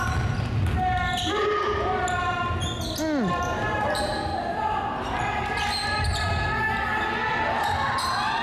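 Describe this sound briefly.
Basketballs bouncing on a hardwood gym floor, with girls' voices calling out, all echoing in a large gym.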